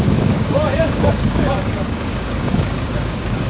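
A vehicle engine running steadily under a low rumble, with people's voices calling out in the background.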